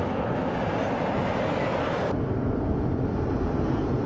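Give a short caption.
Steady road noise of expressway traffic: tyre and engine noise from cars and a light truck passing below.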